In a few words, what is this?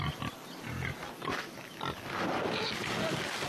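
animal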